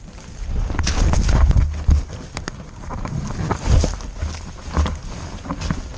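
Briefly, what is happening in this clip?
Footsteps and rustling through dry marsh reeds, with the camera rubbing and knocking against the stalks.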